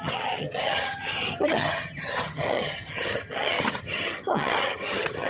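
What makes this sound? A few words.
breathing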